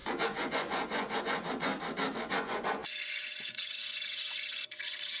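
Hand file scraping back and forth along the freshly cut edge of a square hole in a panel, deburring it, in quick repeated strokes. About three seconds in, the sound changes abruptly to a steady hiss with a faint steady tone.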